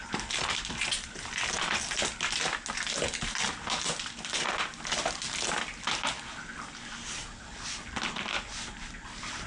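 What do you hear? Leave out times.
Leather Dehner boots stomping and grinding into soft ice cream on a sheet of paper mailer: irregular squelching thuds and scuffs, many in quick succession, thinning out later.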